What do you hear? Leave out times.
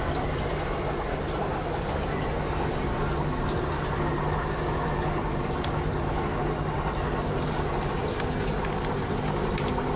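Water running and trickling steadily in a live seafood tank, over a steady low hum, with a couple of faint clicks.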